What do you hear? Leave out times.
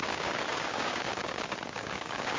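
Rushing airflow noise over a camera mounted under the wing of a Piper Cherokee in flight, a steady loud hiss with no clear engine note.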